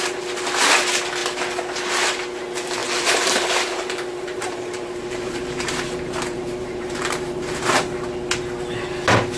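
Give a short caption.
Kitchen cupboard doors and cookware being handled.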